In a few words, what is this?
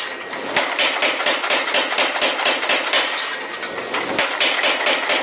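power hammer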